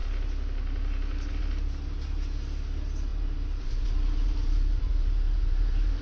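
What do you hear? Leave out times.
Inside a moving London double-decker bus: steady low engine and road rumble.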